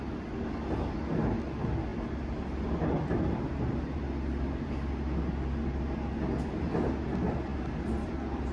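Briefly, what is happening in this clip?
Inside a London Underground Metropolitan line S8 Stock train running at speed: a steady low rumble with a hum underneath, and now and then a knock from the running gear.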